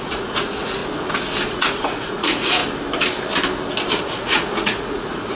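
Scissors snipping through a paper plate: a series of short, faint cuts, irregular, about two a second.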